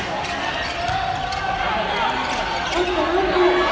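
A volleyball being struck several times in a rally, sharp hand-on-ball hits ringing in a large hall, over spectators' voices shouting and chanting.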